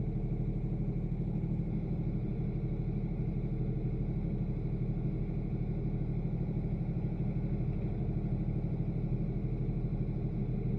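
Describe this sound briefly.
A race car's engine idling steadily and loudly, heard from a camera mounted inside the car while it sits stationary.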